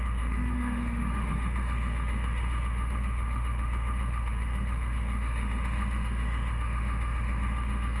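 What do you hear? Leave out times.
Off-road buggy's engine running steadily.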